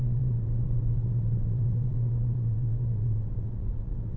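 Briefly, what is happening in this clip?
Heard from inside the cabin, a Jeep Compass's 1.5 turbo four-cylinder mild-hybrid engine pulls under acceleration.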